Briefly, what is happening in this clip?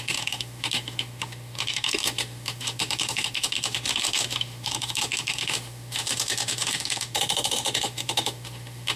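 Fast typing on a Corsair K63 mechanical keyboard with Cherry MX Red linear switches: a rapid, dense stream of key clacks, broken by a few short pauses.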